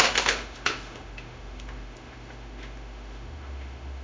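Plastic cookie wrapper crinkling as it is handled, loudest and densest in about the first second, then a few faint scattered ticks.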